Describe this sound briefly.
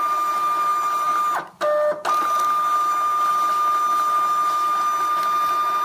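Zebra GX430t thermal transfer label printer printing and feeding labels.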